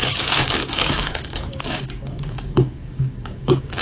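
Foil wrapper of a hockey card pack crinkling as it is torn open by hand, then two short sharp knocks near the end.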